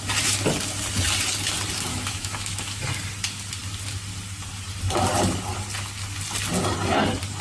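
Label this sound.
frying eggs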